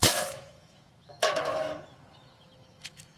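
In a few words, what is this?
air pistol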